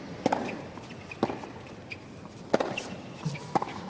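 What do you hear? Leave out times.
Tennis rally on a hard court.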